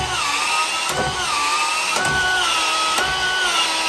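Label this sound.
expansion tool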